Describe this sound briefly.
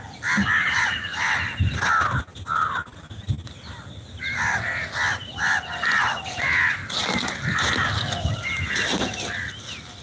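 Crows cawing over and over, with several birds calling across each other and a few faint higher chirps.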